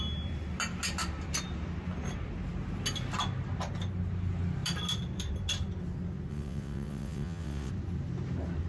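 Sharp metallic clinks of a steel socket wrench being fitted and worked on the car's underside during an oil change, in three short clusters over a steady low hum.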